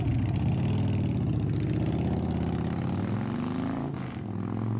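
V-twin motorcycle engine running and revving through its exhaust, the pitch climbing and falling back, with a brief drop about four seconds in.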